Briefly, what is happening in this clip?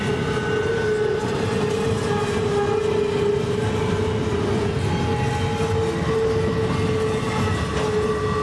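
Wheels of a CN double-stack container train squealing against the rails as it rolls around a curve over a steel bridge: several high, ringing tones that drift slowly in pitch and come and go over a steady low rumble of the passing cars.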